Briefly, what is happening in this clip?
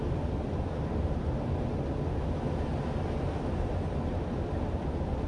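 Articulated bus running steadily along a concrete guided busway, heard from inside the cabin: a continuous low-pitched drone of engine, drivetrain and tyres on the concrete track.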